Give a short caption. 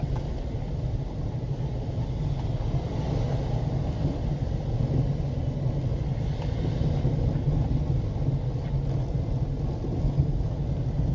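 Low, steady road rumble of a car driving slowly, heard from inside the car.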